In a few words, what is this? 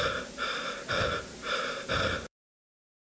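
breathing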